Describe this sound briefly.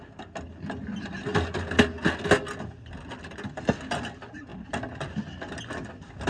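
Aluminium grain scoop scraping and digging into pig feed in a steel tractor loader bucket, with grain rattling and pouring off the shovel. The scrapes and clicks come in an irregular run, a few stronger strokes standing out.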